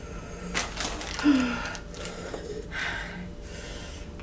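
A woman eating spicy noodles: slurping and sharp breaths drawn in through the mouth against the chili heat, in a few short bursts, with a brief hum about one and a half seconds in.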